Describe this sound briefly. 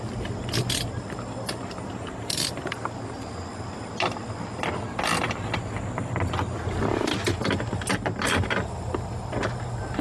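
Hand tools tightening screws.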